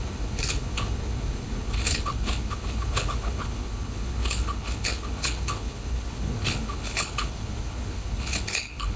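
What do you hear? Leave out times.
Scissors snipping through wet hair in a self-haircut.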